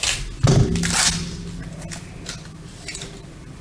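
A trading-card pack's wrapper being slit open with a box cutter: three short crinkling rustles in the first second or so, then near silence.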